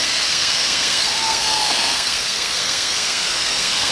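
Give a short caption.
Corded angle grinder with a cut-off wheel running at speed and cutting into a small engine's output shaft. Its high whine dips in pitch now and then as the wheel is loaded.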